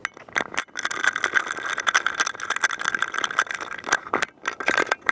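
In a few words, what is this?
shotgun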